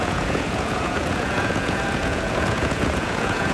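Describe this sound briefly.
Heavy rain falling steadily on wet paving and standing water, an even hiss of splashing drops.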